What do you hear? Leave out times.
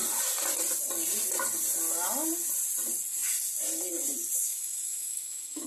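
Beef chunks sizzling as they brown in a non-stick pot, the water they cooked in having dried off, with a wooden spatula stirring them and knocking against the pan a few times.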